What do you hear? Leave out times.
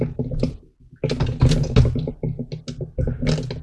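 Irregular clicking and knocking handling noise as a hand-held camera is carried about, over a low steady hum.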